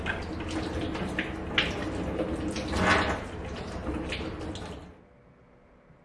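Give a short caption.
Kitchen tap running into the sink.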